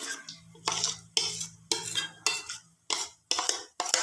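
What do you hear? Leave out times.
Metal spoon clinking and scraping against a steel mixing bowl while batter is scooped out for frying. A few scattered knocks come first.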